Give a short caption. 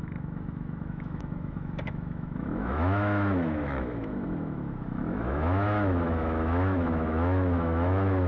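Honda Gyro Canopy scooter's two-stroke engine running through an aftermarket Moto Repair muffler, heard from the rider's seat while riding.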